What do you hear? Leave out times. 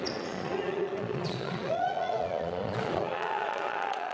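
Live indoor futsal: players' shouts and calls mixed with sharp thuds of the ball being kicked and bouncing on the court, echoing in a large sports hall.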